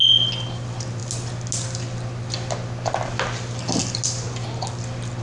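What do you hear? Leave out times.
Dungeness crab shell being cracked and eaten by hand: scattered crunches, clicks and wet sucking sounds.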